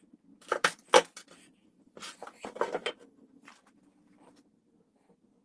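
Steel chain clinking and rattling as it is handled and cut with diagonal cutting pliers, with two sharp metallic snaps about half a second in and more clatter a second or so later. After that it goes quiet.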